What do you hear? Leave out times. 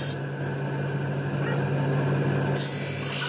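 Large motor-driven grinding wheel running with a steady hum.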